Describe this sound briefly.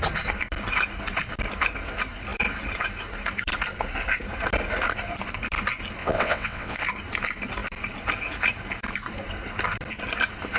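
Fingers squeezing and mixing rice with chicken curry on a glass plate: a steady run of small wet squishes and clicks of fingertips against the plate.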